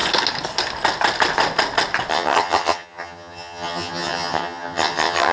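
Airsoft Tippmann M4 firing rapid semi-automatic shots, several a second, for about three seconds. It pauses, then opens up again in another quick string near the end.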